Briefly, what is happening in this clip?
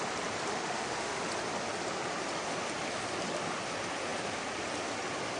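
Shallow river running fast over stones in small rapids: a steady, even rush of flowing water.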